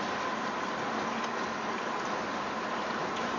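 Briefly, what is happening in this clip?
Machine-shop cutting noise in two parts: first a lathe turning a bronze part, with steady hiss under several steady high whines.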